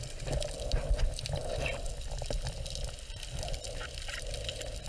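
Muffled underwater noise picked up by a submerged camera: a steady low rumble of moving water with a faint steady hum and a few short clicks.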